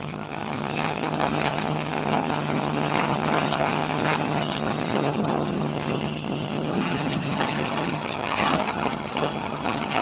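A steady rushing noise, like wind buffeting the microphone, with no one speaking.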